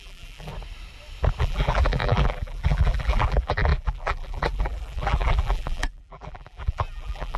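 Wind buffeting an action camera's microphone, a low rumble with irregular crackling gusts and thumps, over small waves washing on the shore.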